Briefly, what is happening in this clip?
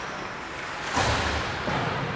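Ice hockey play in an indoor rink.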